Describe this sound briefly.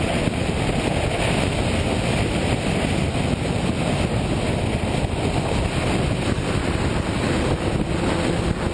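Suzuki GSX-R sport bike's inline-four engine at track speed under heavy wind rush on the microphone.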